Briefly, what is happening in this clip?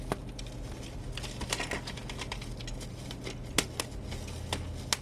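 Plastic bubble wrap crinkling and crackling as it is cut open with a utility knife and unwrapped by hand, with many scattered sharp clicks.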